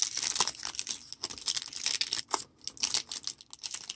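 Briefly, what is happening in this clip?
Clear plastic wrapper of a pack of baseball cards crinkling and tearing as it is peeled open by hand: a fast, irregular run of crackles.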